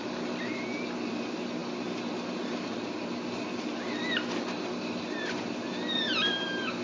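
Ragdoll kittens mewing while they nurse: about half a dozen short, high-pitched mews from about halfway through, over a steady low hum.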